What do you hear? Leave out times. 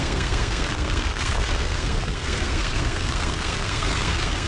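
Storm wind buffeting a Nortent Vern 2 tent, heard from inside: a heavy rumbling roar on the fabric with driving rain on the flysheet, the walls bowing in under the gusts.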